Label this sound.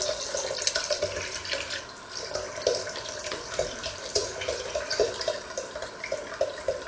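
pouring liquid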